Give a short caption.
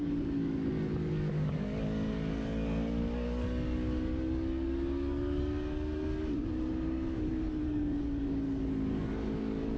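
Aprilia RSV4 Factory's V4 engine under way.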